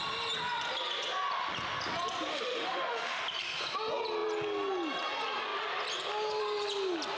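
Basketball game sounds on a hardwood gym floor: the ball bouncing as it is dribbled, sneakers squeaking and players' voices calling out, echoing in the hall. The sound drops out briefly near the end.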